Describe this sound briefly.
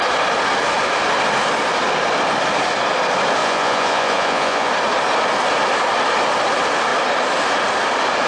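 Long freight train of empty flat wagons, hauled by an electric locomotive, rolling past at close range: a steady rumble and rattle of wheels on rails.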